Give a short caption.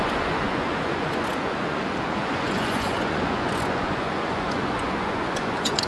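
Ocean surf breaking and washing up a sandy beach, with wind buffeting the microphone.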